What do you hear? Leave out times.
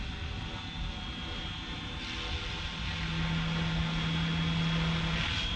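FlyWing FW450L V3 electric RC helicopter in flight.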